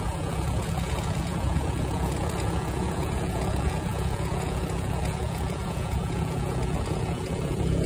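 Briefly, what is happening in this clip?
Go-kart engine running under throttle while riding on a gravel road.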